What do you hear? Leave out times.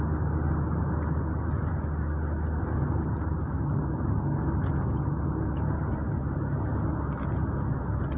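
A car driving at steady speed, heard from inside the cabin: a steady drone of engine and road noise.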